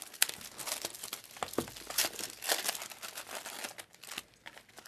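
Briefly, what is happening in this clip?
Trading cards and their packaging being handled on a table: irregular crinkly rustles and light clicks.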